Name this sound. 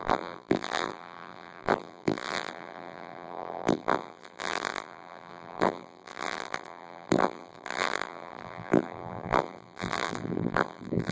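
fireworks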